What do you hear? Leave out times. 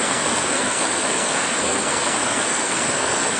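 Small mountain stream splashing down a short rocky cascade, a steady rush of water, with a steady high-pitched hiss on top.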